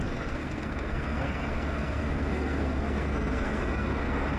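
Derbi Senda two-stroke motorcycle engine idling steadily, with road traffic passing alongside.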